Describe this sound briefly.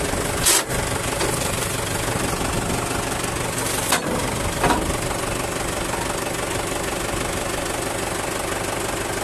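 Sonalika Tiger DI 55 tractor's diesel engine idling steadily.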